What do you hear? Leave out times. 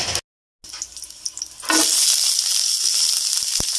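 Vegetables (string beans and squash shoots) sizzling in hot oil in a nonstick frying pan.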